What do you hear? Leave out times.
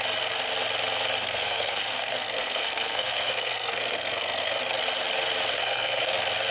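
Mini milling machine with a brushed DC motor.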